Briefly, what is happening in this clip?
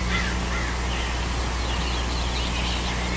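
Farmyard ambience: chickens calling and a rooster crowing.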